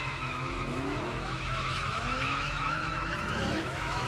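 Car tyres squealing without a break as cars spin donuts at a street sideshow, with engines running underneath.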